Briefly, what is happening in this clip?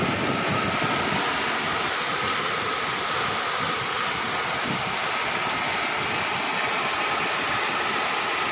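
Muddy river in flood rushing past an embankment.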